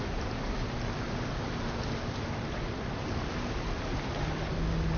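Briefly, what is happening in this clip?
Boat engines humming, fading in and out under a steady wash of water and wind noise on the microphone.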